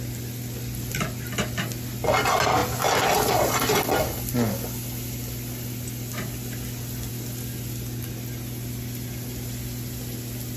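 A metal spoon clattering rapidly against a dish for about two and a half seconds, a couple of seconds in, after a few lighter clinks. After it, only the faint sizzle of sliced garlic in a little oil in a nonstick frying pan over a low steady hum.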